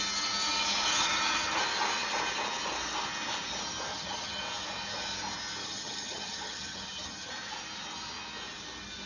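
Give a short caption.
Toy Christmas train running on its track, a steady whirring and grinding of its motor and wheels.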